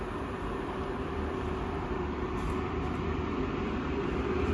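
Freight train running on the rails: a steady rumble of wheels on track with a constant hum, slowly growing louder toward the end.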